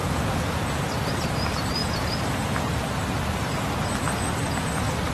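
Steady rain falling on open water and leafy vegetation, an even pattering hiss, with a few faint high chirps now and then.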